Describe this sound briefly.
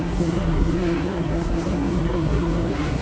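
Steady low hum and rumble of room background noise, with two constant droning tones, and a few faint soft rustles.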